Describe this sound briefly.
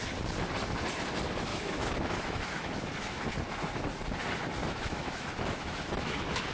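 Steam locomotive under way, heard from its cab: wind rushing over the microphone.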